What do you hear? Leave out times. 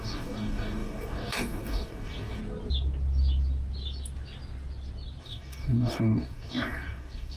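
Hand disassembly of a portable power station: plastic knocks and metal clinks as the screwdriver and screws are handled and the plastic top cover is lifted off.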